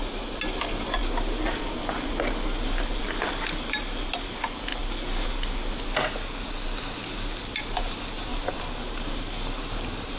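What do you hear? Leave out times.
Metal skewers of sturgeon steaks being set down on a charcoal grill, clinking sharply many times, over a steady sizzling hiss from the hot coals.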